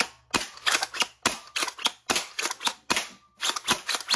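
Homemade springer foam-dart pistol with a top-slide prime, primed and fired over and over: a quick, uneven run of sharp plastic clacks and spring snaps, several shots in a row.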